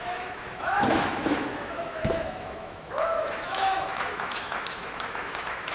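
Two dull thumps, the first about half a second in and the second about a second later, over voices echoing in a large hall, followed by a few light taps.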